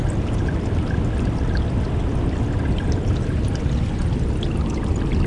Water: Falls of the Ohio - Falls of the Ohio, Kentucky State Park
Small rock overhang